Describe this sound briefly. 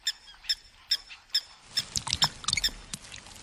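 Leopard feeding on a freshly caught guinea fowl: a run of small crisp clicks and crunches as feathers are plucked and the bird is chewed.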